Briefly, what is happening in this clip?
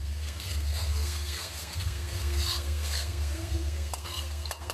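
Minced garlic sizzling and crackling in hot oil in an iron karahi, stirred with a metal spatula.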